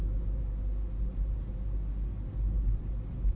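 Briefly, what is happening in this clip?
Steady low rumble of a car driving on an open road, heard inside the cabin: tyre and engine noise with a faint steady hum.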